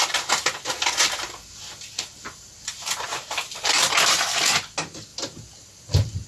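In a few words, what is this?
pot stirring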